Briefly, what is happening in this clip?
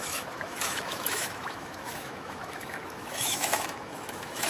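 WPL C24 1/16-scale RC crawler truck driving over rough ground.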